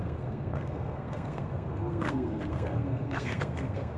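A few sharp slaps of arms and hands meeting in a martial-arts partner drill, over a low steady rumble of distant traffic. A low, wavering bird call comes around the middle.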